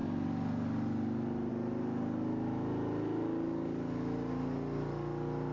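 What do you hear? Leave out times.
Harley-Davidson Milwaukee-Eight 117 V-twin running loud and steady on a chassis dyno through a Bassani 2-into-1 Super Bike exhaust, its pitch drifting only slightly, with a deep, full, low tone.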